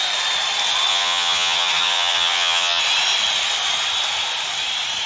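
Large arena audience applauding and whistling after the show, a thick wash of clapping with high whistles over it, starting to fade out near the end.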